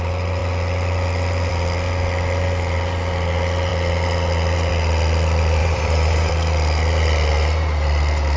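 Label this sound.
tractor engine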